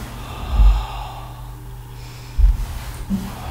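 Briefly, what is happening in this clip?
A woman breathing audibly and slowly in and out during a seated stretch, several long breaths, with a few soft low thuds from body movement on the mat.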